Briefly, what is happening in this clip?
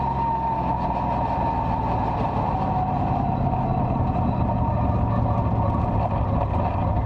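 Dirt-track race car's engine heard from inside the cockpit.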